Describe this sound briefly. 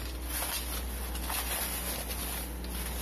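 Bubble wrap and masking tape crinkling and crackling as they are cut with a box cutter and pulled away by hand, in irregular sharp crackles.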